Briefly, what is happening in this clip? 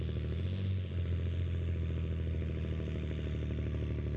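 John Deere 4640's six-cylinder turbo diesel engine running hard under heavy load as the tractor pulls the weight-transfer sledge.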